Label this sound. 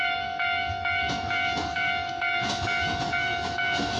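train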